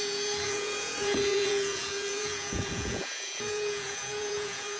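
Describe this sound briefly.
Dyson DC16 Animal cordless vacuum running steadily with a constant whine, its mini motorised brush head working on stair carpet, with a few knocks along the way. Its motor is one the owner suspects of running slower than it should.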